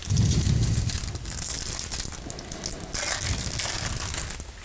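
Foil wrapper of a Topps Chrome baseball card pack being torn open and crinkled by hand, with a few sharper, louder rips partway through; it stops shortly before the end.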